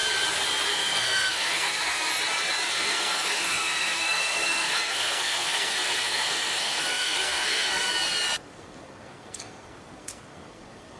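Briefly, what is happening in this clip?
Electric drill running under load, its twist bit cutting into steel, with a steady whine whose pitch drifts slowly.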